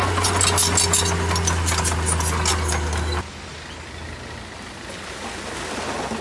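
Heavy diesel engine of earthmoving machinery running steadily, with metallic clanks and rattles over it. The sound cuts off abruptly about three and a half seconds in, leaving a quieter, rougher noise.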